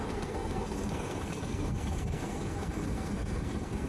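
Miniature railway train rolling along its track, heard from aboard a carriage: a steady rumble of wheels on the rails, with a couple of louder knocks about two seconds in.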